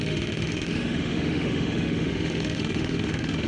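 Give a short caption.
Single-cylinder diesel engine of a Kubota RT120 walk-behind power tiller running steadily while it hauls a trailer loaded with rice sacks through mud.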